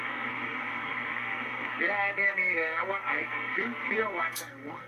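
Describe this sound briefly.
Swan 700CX HF transceiver on receive, playing single-sideband voice from other amateur stations through its speaker over steady band hiss and a low hum.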